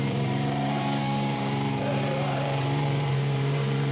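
Amplified electric guitar and bass holding one steady, low, droning chord, with a voice calling briefly over it about halfway through.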